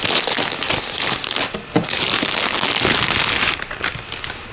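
Plastic poly mailer bag crinkling and rustling as it is opened and folded clothes are pulled out of it, dying away after about three and a half seconds.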